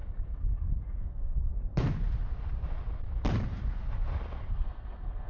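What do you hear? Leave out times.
Italian aerial firework shells going off: four sharp bangs.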